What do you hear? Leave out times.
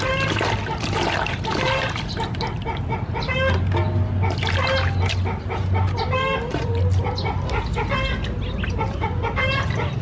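Chickens clucking over and over in short repeated calls, with water splashing as broccoli pieces are washed by hand in a steel bowl.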